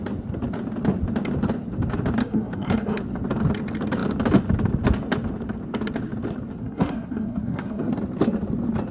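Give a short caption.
Summer toboggan sliding down a stainless-steel trough track.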